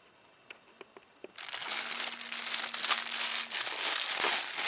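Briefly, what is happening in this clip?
Cardboard lens box being opened and the plastic wrapping inside crinkling as it is handled, in irregular bursts with a few sharp clicks.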